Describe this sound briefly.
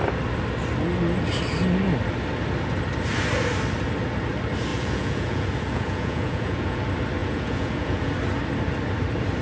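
Semi-truck diesel engine idling steadily, heard from inside the cab, with a few brief knocks and clicks.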